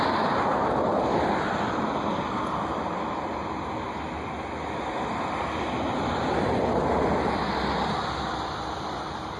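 A rushing noise that swells and fades twice, first about a second in and again around seven seconds.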